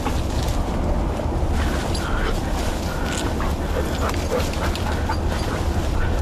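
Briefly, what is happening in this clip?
Rustling and crunching of dry brush and grass as a hunter and dogs move through cover, with a steady low rumble of wind on the microphone. A hunting dog's whines and panting come through close by.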